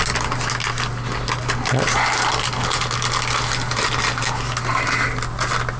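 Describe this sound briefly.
Thin clear plastic bag crinkling as hands open and handle it.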